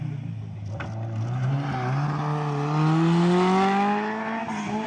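Classic Alpine A110 rally car's rear-mounted four-cylinder engine accelerating hard out of a corner, its pitch rising steadily as it pulls away.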